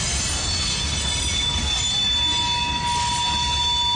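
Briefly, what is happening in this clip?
Freight cars (boxcars and covered hoppers) rolling past on steel rails, a steady rumble of wheels on track.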